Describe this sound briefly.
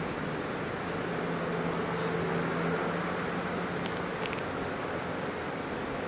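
Steady roadside noise.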